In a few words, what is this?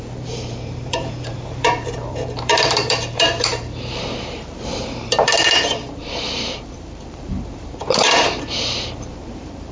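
hand tools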